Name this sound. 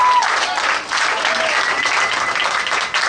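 crowd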